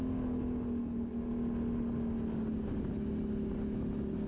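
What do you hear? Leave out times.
Can-Am Outlander XMR 1000R ATV's Rotax V-twin engine under way.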